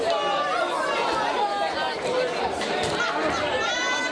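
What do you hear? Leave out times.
Crowd of spectators chattering in a large hall, many voices talking over one another, with a few louder calls standing out.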